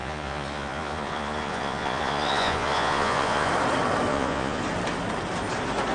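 Heavy diesel semi-truck hauling a loaded low trailer drives close past, its engine and tyres running steadily and loudest around the middle.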